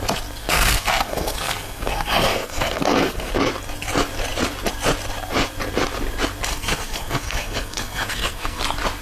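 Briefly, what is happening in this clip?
Close-miked biting and chewing of foam ice, a steady run of crisp crunches, with a few harder bites standing out now and then.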